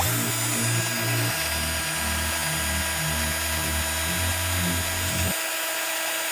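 Power drill running steadily at speed, spinning a cup on a shaft to whip dry-ice fog into a vortex. A low, uneven hum runs underneath and stops near the end.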